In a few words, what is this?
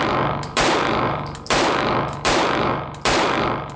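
pistol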